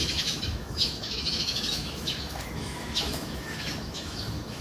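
Birds chirping: a string of short, high chirps over a faint low background hum.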